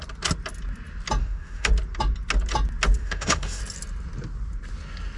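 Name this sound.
keys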